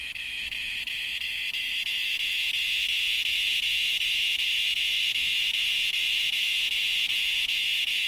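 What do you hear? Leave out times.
Cicada chorus.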